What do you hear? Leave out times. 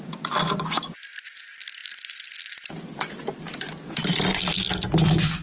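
Scissors snipping and cutting through a thin aluminium drink can.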